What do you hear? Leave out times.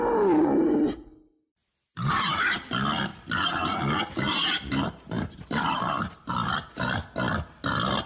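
Recorded wild boar calls played as a hunting lure.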